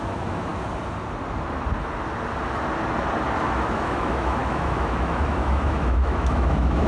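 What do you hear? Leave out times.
An electric train, a JR West 227 series, approaching along the track: its running noise rises gradually.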